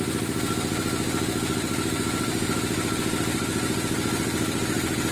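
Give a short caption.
Homemade band sawmill running steadily, its band blade sawing lengthwise through a large gmelina (white teak) log.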